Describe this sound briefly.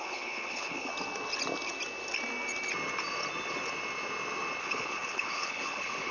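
Creality Ender 3 Pro 3D printer running a print: its stepper motors give off thin, steady whining tones that shift in pitch as the print head and bed move.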